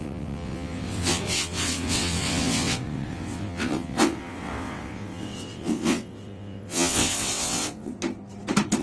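Stick (arc) welding tacking a steel tower bolt onto an iron gate frame: two spells of arc crackle and sizzle, about a second or more each, with sharp clicks and taps of the metal being handled between them.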